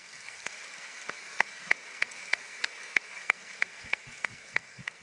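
Audience applauding, with one pair of hands clapping close and loud about three times a second over the crowd; the applause fades near the end.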